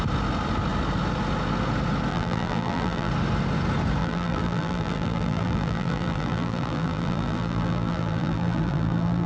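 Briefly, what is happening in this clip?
Ford F-550's 6.4-litre Power Stroke V8 turbo diesel idling steadily.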